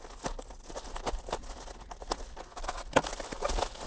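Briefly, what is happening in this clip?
A plastic bubble mailer being torn open by hand and its bubble-wrapped contents pulled out.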